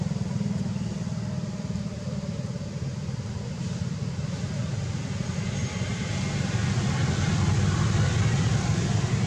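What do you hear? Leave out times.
Steady rumble of motor traffic running nearby.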